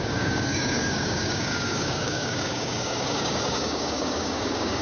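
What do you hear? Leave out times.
Amtrak Empire Builder passenger train approaching and passing. Its locomotive horn sounds three blasts.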